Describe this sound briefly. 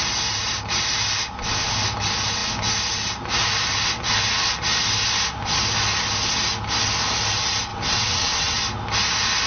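CO2 laser cutting machine cutting 4 mm wood: a loud, steady hiss of air and burning at the cutting head over a low hum.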